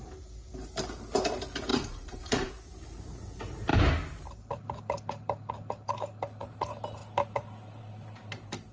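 Cumin and mustard seeds heating in oil in an Instant Pot's stainless steel inner pot on sauté, giving a few sharp pops and one louder crack about halfway. Then a silicone spatula stirs them, a quick run of light clicks against the steel pot, about three or four a second.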